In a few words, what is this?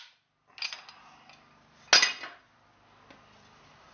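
pipe threading machine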